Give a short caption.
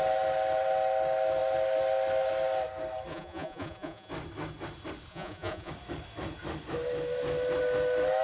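Jeddo Coal No. 85, a small 0-4-0T steam tank locomotive, working under steam with a steady beat of exhaust chuffs.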